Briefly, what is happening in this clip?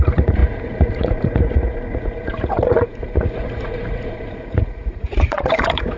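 Muffled water sloshing and gurgling against a GoPro's waterproof housing held just under the surface, rising and falling unevenly, with a faint steady hum underneath.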